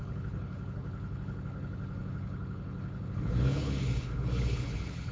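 Nissan Pulsar GTiR's SR20DET turbocharged four-cylinder engine running at a steady idle, with a brief rise in revs about three and a half seconds in before it settles back.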